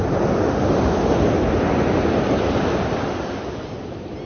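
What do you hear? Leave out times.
Ocean waves breaking and washing up a sandy beach in two long surges.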